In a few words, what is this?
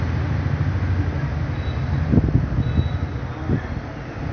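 background rumble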